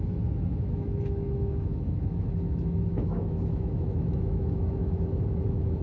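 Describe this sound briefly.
Airbus A320 cabin noise heard from a wing seat during descent: the steady rush of jet engines and airflow.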